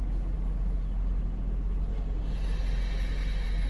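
Steady low rumble of a car idling, heard from inside the cabin. A soft hiss comes in a little past halfway as a vape pen is drawn on.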